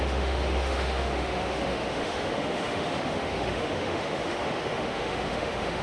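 River water flowing steadily, a river running high. A low rumble underneath fades out about one and a half seconds in.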